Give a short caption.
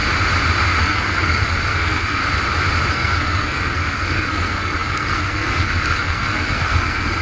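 Motorcycle cruising steadily on a wet road: a low engine drone mixed with wind rush and the hiss of tyres on wet asphalt.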